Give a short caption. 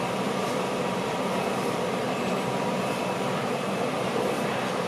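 Hydraulic earth drill rig running steadily, its diesel engine and hydraulics making a continuous mechanical drone while the drilling bucket works the bore hole.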